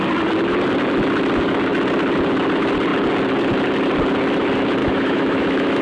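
NASCAR stock car's V8 engine idling loudly and steadily.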